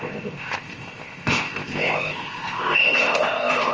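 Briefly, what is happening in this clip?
A volleyball being struck again and again in a rally.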